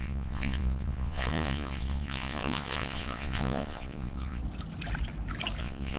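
Water splashing and sloshing in irregular bursts, about one every half second, as a hooked carp thrashes at the surface near the bank. A steady low rumble runs underneath.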